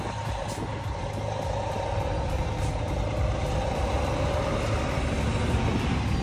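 Semi truck's diesel engine running steadily at idle: a low rumble with a faint, wavering whine, getting gradually louder.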